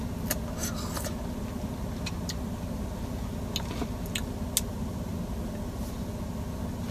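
Car engine idling, heard inside the cabin as a steady low hum, with a few faint clicks and taps scattered through it.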